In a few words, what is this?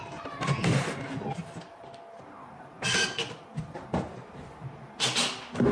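cordless drill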